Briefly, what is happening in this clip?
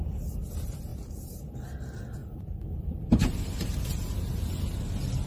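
Car running, heard from inside the cabin as a steady low rumble.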